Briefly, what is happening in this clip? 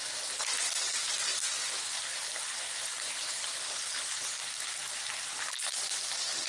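Potato-and-semolina dough rings deep-frying in hot oil: a steady sizzling hiss scattered with sharp crackles, as more rings go into the pan.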